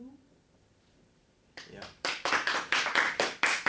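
A few people clapping their hands, starting about two seconds in with quick, dense claps.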